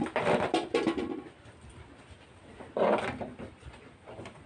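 Metal milking bucket knocking and clattering as it is handled and set under the cow, a run of metal knocks in the first second or so; a second, shorter burst of sound comes about three seconds in.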